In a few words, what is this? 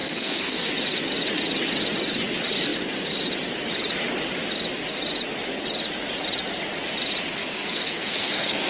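cricket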